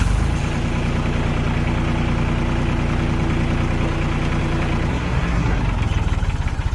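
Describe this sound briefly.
New Holland compact tractor's diesel engine running hard as its front loader pushes against a wooden shed. It comes in loud and runs at a steady pitch.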